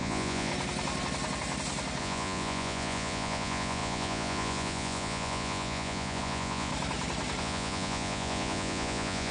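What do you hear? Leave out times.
Homemade band sawmill running and sawing through a teak log.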